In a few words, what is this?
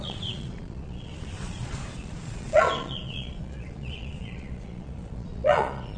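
animal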